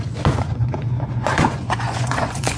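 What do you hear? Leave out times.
Cardboard hanger box of 2021 Panini Rookies & Stars football cards being opened and its cellophane-wrapped stack of cards handled: continuous crinkling and tearing of cardboard and plastic wrap.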